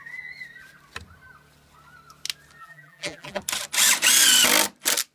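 Cordless drill driving a long screw through a door hinge and jamb, through the shims and into the framing. It starts in a few short bursts and then runs steadily for about a second before stopping, well past halfway through.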